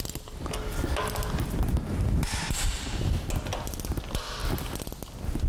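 Ratcheting torque wrench tightening cylinder head bolts: short runs of rapid ratchet clicking on the return strokes, with sharp single clicks as the wrench reaches its set torque of 55 lb ft.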